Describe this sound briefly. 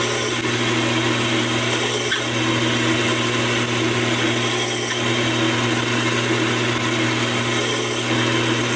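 Taig micro lathe running at a steady speed while a twist drill in the tailstock chuck cuts into a spinning 1018 steel rod: a steady motor hum with an even cutting hiss over it.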